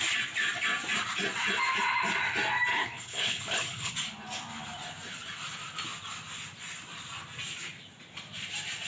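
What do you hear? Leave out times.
Hands scrubbing and rubbing the surfaces of cement flower pots: a dense, rasping scrape in two long stretches.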